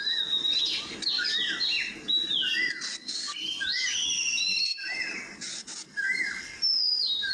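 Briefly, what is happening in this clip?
Birds chirping and singing: many quick, overlapping rising and falling calls, with no let-up.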